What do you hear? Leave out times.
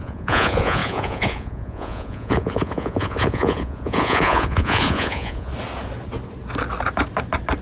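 Handmade paper bus models being pushed and scraped across a fabric surface and handled.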